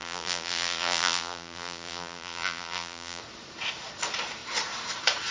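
Sheets of printer paper rustling and crinkling as they are handled and shuffled. The crackles come irregularly, several times a second.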